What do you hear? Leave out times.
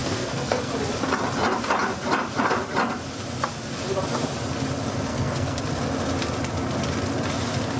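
Rice sizzling as it is stir-fried in a wok over a gas flame, a spatula stirring and scraping it against the pan.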